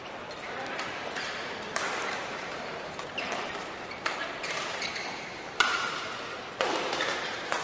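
Sporadic sharp hits of rackets on shuttlecocks and short squeaks of shoes on the court mat, ringing in a large sports hall over steady hall noise.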